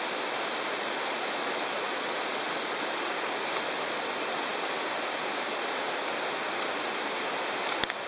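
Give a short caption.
Steady rushing of a stream.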